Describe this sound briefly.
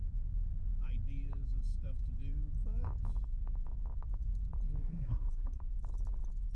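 Car cabin noise while driving: a steady low rumble of engine and road, with frequent small rattling clicks. A voice is heard on and off over it.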